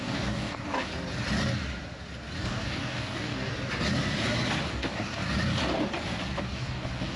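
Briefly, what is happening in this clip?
Off-road truck engine running at low speed and revving unevenly as it crawls a rocky trail.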